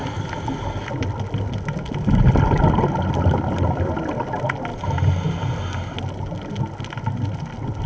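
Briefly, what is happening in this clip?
Scuba diver breathing through a regulator underwater. A hiss on each inhalation alternates with a louder bubbling of exhaled air, in a slow rhythm of four or five breaths.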